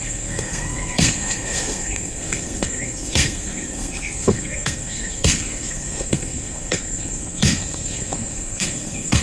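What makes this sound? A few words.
digging tool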